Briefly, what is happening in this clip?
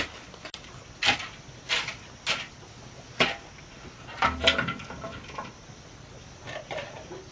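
Hoe and steel shovel scraping and scooping into a pile of grey sand-and-cement mix.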